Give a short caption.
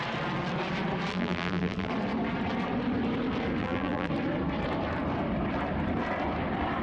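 Jet noise from an F-15 fighter's two turbofan engines during a display turn overhead: a loud, steady rushing sound with a slowly sweeping, wavering tone.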